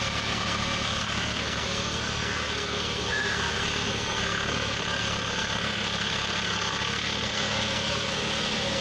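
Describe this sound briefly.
Swaraj 744 FE tractor's three-cylinder diesel engine running steadily under load, driving a rotavator that churns a waterlogged field for paddy puddling.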